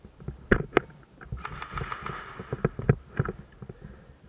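Irregular knocks and thumps of an airsoft player on the move, from footsteps and gear bumping, with a brief hissing rush about two seconds in.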